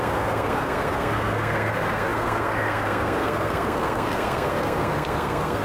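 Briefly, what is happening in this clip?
Steady wind noise on the microphone, with water lapping at the bank.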